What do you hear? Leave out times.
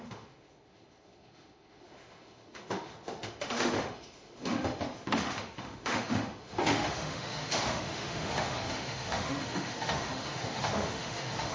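Sighișoara clock tower's iron clockwork in motion.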